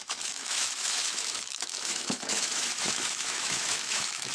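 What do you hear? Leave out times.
Plastic candy and chewing-gum wrappers crinkling as hands scoop and sift through a box full of individually wrapped sweets.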